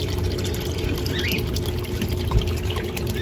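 Pond water pouring steadily out of a drain outlet and trickling through a shallow gravel channel.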